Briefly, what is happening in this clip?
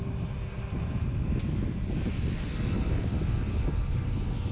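Wind buffeting the camera microphone.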